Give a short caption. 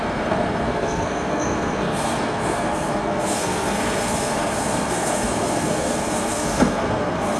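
WEEREN DH20 end finishing machine running as it works hex bolts: a steady mechanical hum with a few sharp knocks and brief whines.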